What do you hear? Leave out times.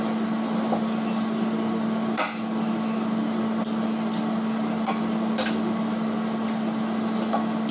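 Steady electrical hum, with a few sharp clicks and knocks of tools being handled.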